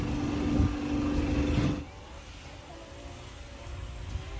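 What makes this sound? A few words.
motor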